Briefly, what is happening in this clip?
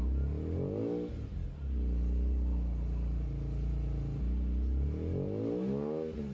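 Cold start of a 2005 BMW E46 M3 Competition's S54 inline-six through a Supersprint exhaust.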